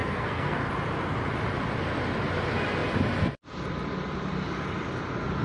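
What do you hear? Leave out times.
Road and traffic noise while riding a motorcycle or scooter at night.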